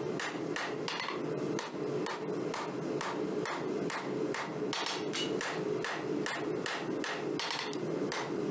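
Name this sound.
hammer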